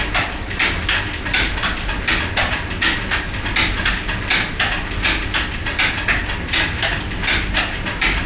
enscherange, rackesmillen, tooth belt drive
Inside the historical mill, in a room at the ground floor directly behind the mills running water wheel. The sound of the tooth bell drive running with a constructed imbalance here.
Enscherange, Rackesmillen, Zahnradantrieb
In der historischen Mühle in einem Raum im Erdgeschß direkt hinter dem laufenden Mühlenwasserrad. Der Klang eines konstruktionsweise unbalancierten Zahnriemenantriebs.
À l’intérieur du moulin historique, dans une salle au rez-de-chaussée, directement derrière la roue à aubes du moulin Le son de la courroie qui tourne avec un déséquilibre voulu pour faire fonctionner le mécanisme au premier étage. À l’étage sous le toit du vieux moulin. Le bruit extérieur du moulin à farine.
À l’étage sous le toit du vieux moulin. Le bruit du mécanisme intérieur du moulin à farine.
23 September 2011, ~19:00